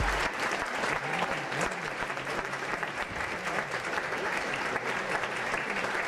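Theatre audience applauding steadily, a dense crowd of clapping hands. The deep bass of the preceding hip-hop track dies away less than half a second in.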